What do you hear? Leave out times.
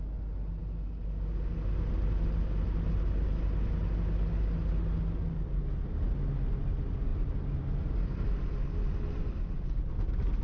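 Mercedes-Benz Atego expedition truck's diesel engine running steadily on the move, a low hum with road noise.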